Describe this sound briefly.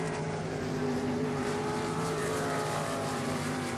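IMCA 305 sprint car engines racing on a dirt oval, steady and loud.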